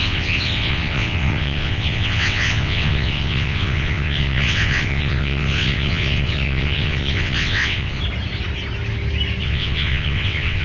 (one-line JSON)
{"title": "豐田里, Taitung City - Birdsong and Train", "date": "2014-09-09 10:07:00", "description": "Birdsong, Traffic Sound, under the Bridge, Train traveling through, Very hot weather\nZoom H2n MS+ XY", "latitude": "22.76", "longitude": "121.09", "altitude": "60", "timezone": "Asia/Taipei"}